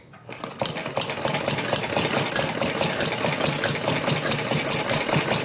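Sewing machine running a line of stitching along a fabric edge: it starts up and picks up speed over about the first second, then runs steadily with a rapid, even clicking of the needle.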